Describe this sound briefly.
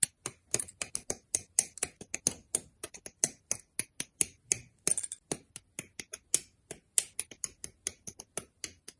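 Plastic model-kit parts being snipped from their runners with hobby nippers.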